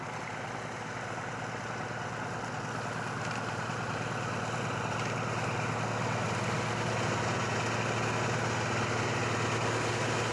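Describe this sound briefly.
Diesel locomotive on a 760 mm narrow-gauge line approaching.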